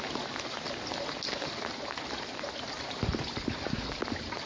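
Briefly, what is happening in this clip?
Heavy rain falling steadily, with frequent sharp taps of drops striking close surfaces.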